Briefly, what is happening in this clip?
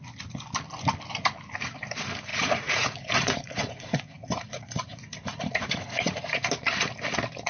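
Dogs eating a wet mash of chicken, rice, vegetables and lentils from a plastic tub: rapid, irregular wet smacking, chewing and lapping, full of small clicks.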